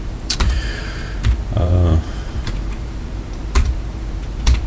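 A few sharp keystrokes on a computer keyboard as code is typed, with a short hummed "mm" from a man's voice about one and a half seconds in.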